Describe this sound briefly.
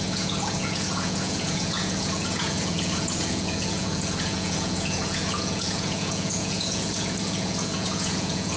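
Reef aquarium water trickling and dripping steadily with small scattered splashes, over a steady low hum.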